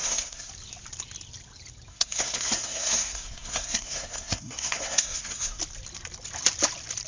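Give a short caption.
A dog splashing and sloshing about in a garden pond, water splattering in irregular bursts with short lulls between them.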